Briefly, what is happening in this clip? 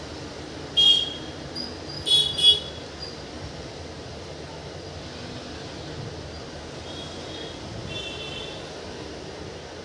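A passenger train running, heard from inside a coach as a steady low rumble.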